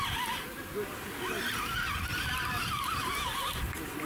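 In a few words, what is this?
animal calls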